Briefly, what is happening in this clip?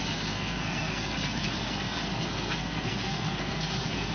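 Kitchen faucet running into a sink as hands are rinsed under the stream, a steady hiss of water.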